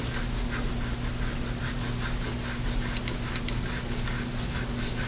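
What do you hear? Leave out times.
Gua sha tool scraping over the skin of a bare back in short, repeated strokes: a soft, scratchy rubbing.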